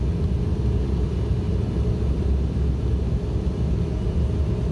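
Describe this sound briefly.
Cabin noise of an Embraer 175 on its takeoff roll, heard from a window seat beside the wing. Its CF34 turbofan engines run at takeoff power with a faint steady tone over a heavy, even rumble from the wheels on the runway.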